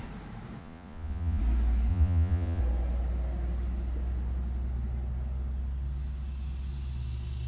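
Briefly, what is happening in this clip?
Cars passing on a road with a deep rumble.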